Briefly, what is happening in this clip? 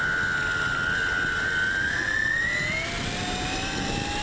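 High-pitched whine of an RC-motor electric bike's drive, an Astroflight motor turning a pulley reduction, under power. Its pitch climbs and settles with speed.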